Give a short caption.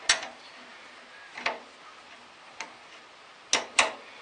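A wrench working on steel bolts: irregular sharp metal clicks and clinks, singly and in short clusters, as the two bolts holding a planter's fertilizer hopper are undone.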